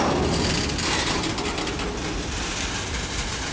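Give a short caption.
Open freight gondola wagons rolling past at close range: a steady rumble of steel wheels on the rails with occasional sharp knocks.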